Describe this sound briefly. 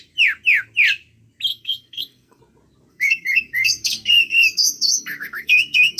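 Asian pied starling calling and singing close by: bursts of loud chattering and whistled notes with short pauses, including several phrases of three quick squeaky notes.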